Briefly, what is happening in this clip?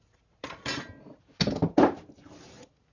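A glass cutter's wheel scoring a line across a glass pane along a metal ruler.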